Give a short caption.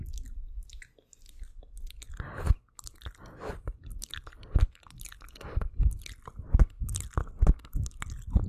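Close-up wet mouth sounds and tongue licking on a Blue Yeti microphone: a dense, irregular run of wet clicks and smacks.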